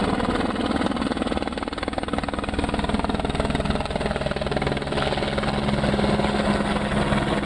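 Aérospatiale AS 350 Ecureuil helicopter flying low overhead: a loud, steady beat from its three-blade main rotor, along with its single turboshaft engine running.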